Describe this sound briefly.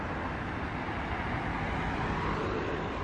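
Diesel engine of an Ikarus 280 articulated city bus running as the bus comes in to the stop.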